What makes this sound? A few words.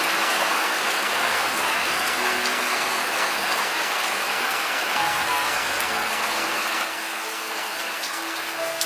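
rain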